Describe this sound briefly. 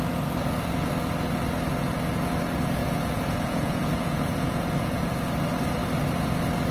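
New Holland TR96 combine running steadily with its threshing rotors engaged, blowing out what is left of a plug of tough, wet straw.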